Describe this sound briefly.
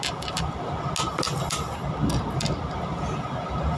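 Inside a Chu-Kuang express passenger carriage as the train moves slowly out of the station: a steady low rumble with irregular clicks, knocks and rattles of the carriage.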